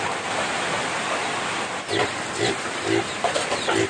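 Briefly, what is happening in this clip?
Steady rain falling.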